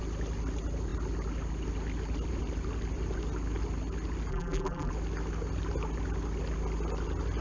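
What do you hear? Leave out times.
Watersnake T24 electric trolling motor running at a constant speed, a steady hum with a thin high whine, over water rushing along the kayak's hull.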